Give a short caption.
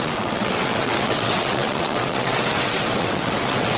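Wind on the microphone over water lapping, with a boat engine's steady low hum underneath.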